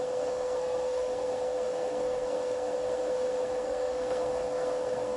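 HP desktop PC's cooling fan, which the owner takes for the CPU fan, running at high speed: a steady loud buzzing drone with one even mid-pitched tone over a soft hiss, a fan running far louder than normal.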